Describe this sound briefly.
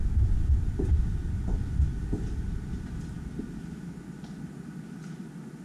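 Low rumble and soft knocks from a handheld camera being carried on foot, with a few faint footstep clicks.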